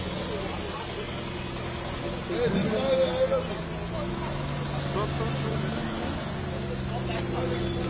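Vintage car engine running at low speed as the car rolls slowly past, a steady low hum whose note shifts about three and a half seconds in, with voices in the background.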